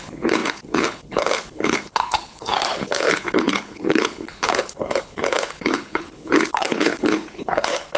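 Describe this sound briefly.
Dry chalk being bitten and chewed close to the microphone.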